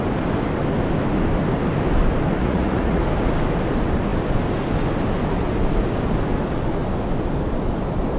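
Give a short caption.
Atlantic Ocean surf breaking and washing up a sandy beach as a continuous wash of waves.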